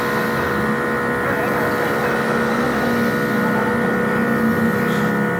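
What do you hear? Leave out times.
A few sharp knocks.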